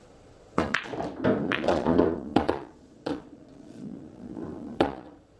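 A pool shot on a coin-operated bar table. The cue tip strikes the cue ball just under half a second in. Balls then click against each other and drop into pockets, rumbling as they roll through the table's inner ball-return channels, with a few more clacks that end in one last sharp click about four and a half seconds in.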